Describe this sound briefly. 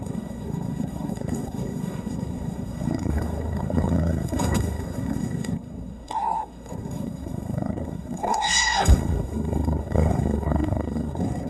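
Domestic cat purring steadily.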